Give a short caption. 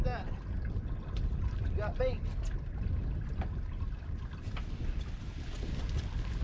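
Steady wind rumble on the microphone.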